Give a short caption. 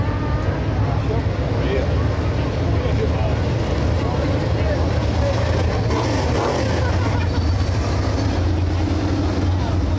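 A pack of dirt late model race cars with GM 602 crate small-block V8 engines running together around the dirt oval, a steady low engine rumble throughout. Voices talk close by over the engines.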